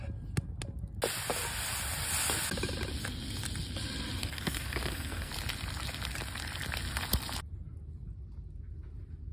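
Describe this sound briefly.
Eggs and bacon sizzling hot in a wrought-iron frying pan.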